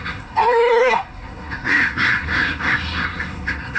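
White Chinese gander honking once, a loud call of just over half a second at a steady pitch, answering a greeting. After it comes a run of softer, short, low calls.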